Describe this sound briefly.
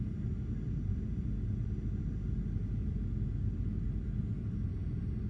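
Steady low rumble of a Boeing 737-800 in flight, its CFM56-7B engines and the airflow heard from inside the cabin beside the wing.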